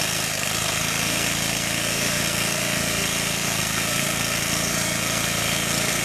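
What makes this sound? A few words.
water pump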